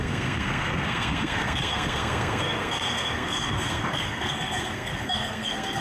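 Metropolitano de Granada light-rail tram (a CAF Urbos 3) running past on street track, with a steady high-pitched wheel squeal starting about one and a half seconds in as it takes the curve.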